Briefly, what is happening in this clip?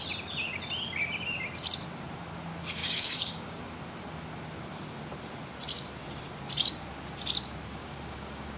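Barn swallows chirping: short high chirps scattered throughout.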